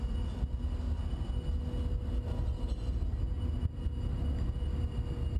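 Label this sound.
hooklift truck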